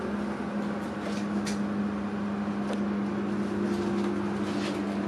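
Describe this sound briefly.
Slow roped hydraulic lift travelling, heard from inside the car: a steady low hum with two held tones from the hydraulic power unit running.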